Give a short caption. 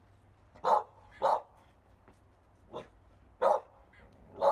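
Young pit bulls barking repeatedly, first in scattered single and paired barks.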